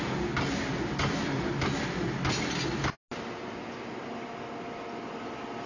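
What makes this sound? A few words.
forging hammer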